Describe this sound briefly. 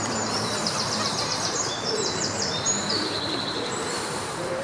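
Feral pigeons cooing over and over, low and wavering, with small birds chirping high above and a steady rush of water underneath.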